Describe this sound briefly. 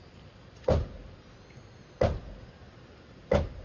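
Steady, regular thuds of a long-handled tamper pounding the earth around a stone pillar footing.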